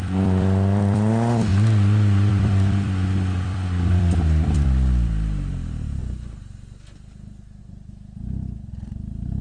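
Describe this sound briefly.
Mitsubishi Colt CZT's turbocharged 1.5-litre four-cylinder, heard at the exhaust, pulling up through the revs several times, each time falling away again.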